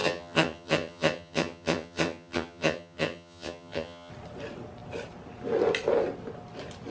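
A clear plastic cup being banged again and again on a hardwood floor: an even run of sharp, hollow plastic knocks, about three a second, that dies away about four seconds in.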